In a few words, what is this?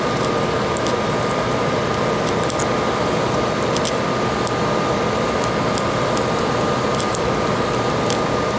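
fan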